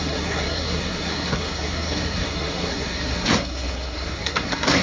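Two sharp plastic snaps about a second and a half apart, over a steady low hum: the 2015 Hyundai Elantra's front bumper cover coming free at its clips as the bumper skin is pulled away from the headlight.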